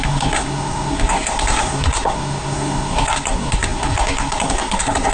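Typing on a computer keyboard: several quick runs of keystroke clicks separated by short pauses, over a steady low hum.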